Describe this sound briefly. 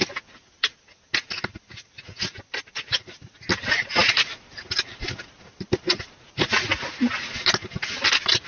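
Plastic Lego bricks clicking and knocking together as they are handled and pressed onto each other, with irregular sharp clicks that grow busier.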